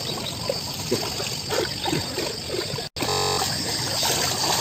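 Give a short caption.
Indistinct voices talking, over a steady high chirring of insects.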